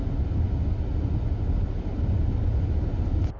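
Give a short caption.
Car riding at highway speed, heard from inside the cabin.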